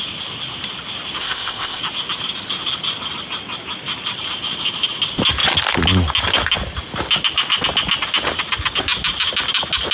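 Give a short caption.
Night chorus of insects and frogs.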